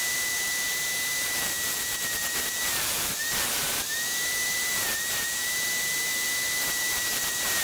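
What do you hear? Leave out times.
Angle grinder fitted with a sanding disc and clamped to the bench as a disc sander, running while a piece of wood is sanded against it; its whine dips briefly in pitch each time the wood bears on the disc.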